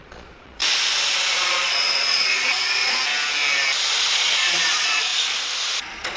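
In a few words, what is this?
power tool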